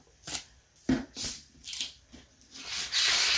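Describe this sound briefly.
A hardcover book being handled: a few soft taps.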